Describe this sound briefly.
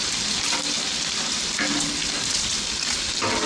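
Bacon strips sizzling steadily in their fat on a hot Blackstone flat-top griddle, with a few sharp clicks and pops.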